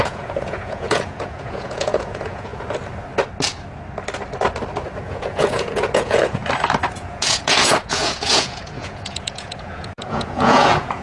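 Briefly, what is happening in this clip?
Screwdriver turning screws out of a fan's plastic base, with scattered small clicks and scrapes of metal on plastic as the parts are handled.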